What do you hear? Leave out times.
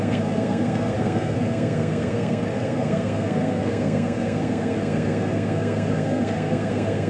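DIY CNC machine's motors giving a steady low hum as the machine slowly moves a probing pin around the workpiece on a test trace.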